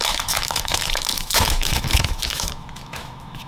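Foil booster pack wrapper crinkling and tearing as it is handled and opened. Dense crackling for about three seconds, then it dies down.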